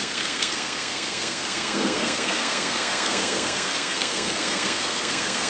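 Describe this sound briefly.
Torrential rain pouring steadily, with low thunder rumbling at times.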